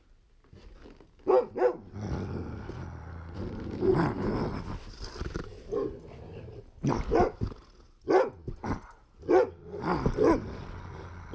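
Dog barking repeatedly in short, loud barks, with a longer stretch of growling between the first few barks.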